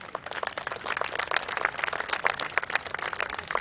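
Audience applauding, many hands clapping at once; the clapping thins out near the end.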